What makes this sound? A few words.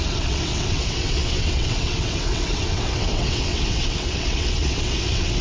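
conduit suction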